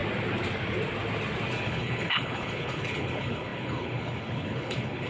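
Blue monk parakeet giving one short, sharp chirp a little over two seconds in, over a steady background hum.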